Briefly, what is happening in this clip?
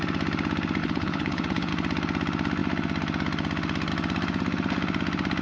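Kubota RV125-2 single-cylinder diesel engine of a two-wheel hand tractor running steadily under load as the tractor churns through paddy-field mud.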